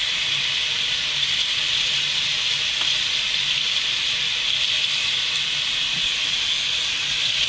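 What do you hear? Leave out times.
Water from a kitchen faucet running steadily over hair and into a stainless steel sink as the hair is rinsed under it.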